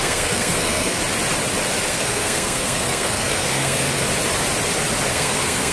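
Heavy rain falling outside, heard from indoors as a steady, even hiss.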